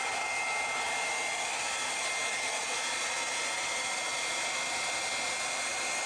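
Small hair dryer running steadily, a rush of air with a thin high whine, held over wet acrylic paint to blow it across the canvas in a Dutch pour.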